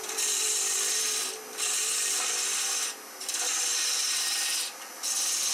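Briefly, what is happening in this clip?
A turning chisel cutting an ash blank spinning on a wood lathe: a loud hissing scrape of shavings coming off, broken by many short gaps as the tool is lifted and set back on the wood, over the low hum of the lathe.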